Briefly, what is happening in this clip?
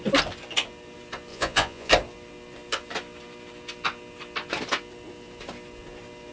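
Irregular light clicks and clinks as the change gears of a Grizzly mini lathe's end gear train are handled and taken off.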